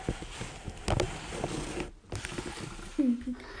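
A KiwiCo wooden toy mechanical sweeper handled on a table over pom-poms: a few clicks and knocks of its wooden frame and wheel, the loudest about a second in. A child's short laugh comes near the end.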